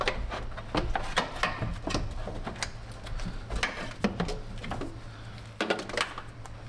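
An aftermarket radiator being worked down into place and lined up behind its plastic fan shroud: irregular knocks, clicks and rubbing of hard plastic and metal.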